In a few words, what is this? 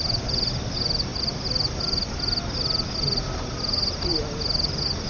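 insect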